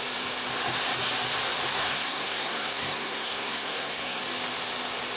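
Beef cubes and chopped onion sizzling in a hot stainless steel pan as they sear and brown, a steady frying hiss that swells briefly about half a second in.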